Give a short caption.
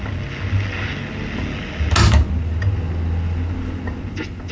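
Siemens Super G7 tube radio on shortwave giving only a faint low hum and hiss, its audio output far too weak because of a fault still being traced in the audio stage.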